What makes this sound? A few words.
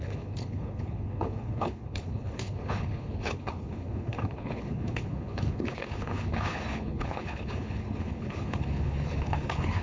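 packing tape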